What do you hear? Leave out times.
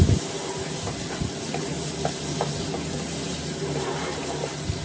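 Chicken pieces sizzling in oil in a nonstick frying pan, a steady frying hiss, with the nylon spatula scraping and knocking against the pan at irregular intervals as the meat is stirred.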